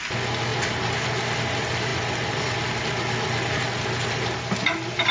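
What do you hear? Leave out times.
A chopped chili mixture sizzling in a square nonstick egg pan under a splatter screen.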